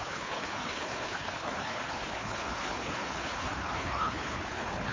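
Ocean surf breaking along the shore, a steady wash of waves, with wind rumbling on the microphone that grows stronger in the second half.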